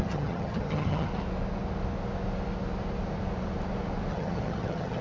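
An engine running steadily at low speed, with a few faint clicks about a second in.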